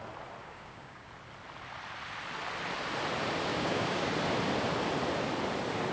sound of the waves
Zoom H2n MS+XY +Sptial Audio
Xincheng Township, Hualien County, Taiwan, 19 July 2016, ~13:00